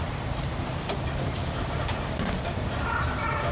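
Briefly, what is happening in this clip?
Light rain dripping onto wet ribbed plastic roofing panels, scattered irregular taps over a steady low hum.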